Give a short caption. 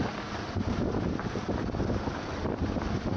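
A vehicle driving along a rough gravel road, with wind buffeting the microphone over the rumble of the tyres and irregular knocks and rattles from the bumpy surface.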